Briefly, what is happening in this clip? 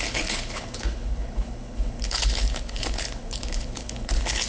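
Foil wrappers of Topps Chrome baseball card packs crinkling and tearing as the packs are ripped open, with the cards inside being handled. Irregular rustling.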